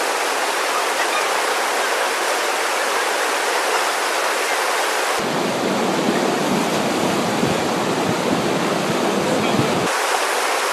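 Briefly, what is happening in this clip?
Steady rush of river whitewater pouring over a standing wave.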